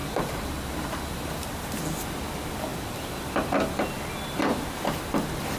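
Screwdriver turning the Phillips screw that holds a taillight housing down, giving a few light clicks and ticks as the screw is tightened, the sharpest about four and a half seconds in.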